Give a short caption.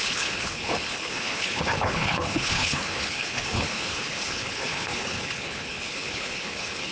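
Mountain stream running over rocks: a steady rush of water.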